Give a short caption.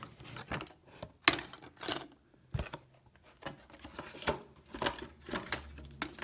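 Fluidmaster fill valve kit box being opened and unpacked by hand: cardboard and plastic packaging rustling and crinkling, with many scattered clicks and knocks.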